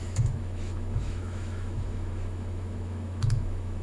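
Scattered sharp clicks of someone working a computer, several in all with a quick double click near the end, over a steady low hum.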